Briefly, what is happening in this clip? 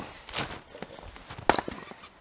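Axe splitting log rounds.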